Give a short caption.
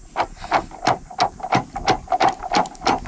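Water poured from a kettle into a cut-off plastic bottle, its pitch rising slightly as the bottle fills.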